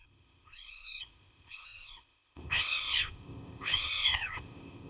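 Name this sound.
cat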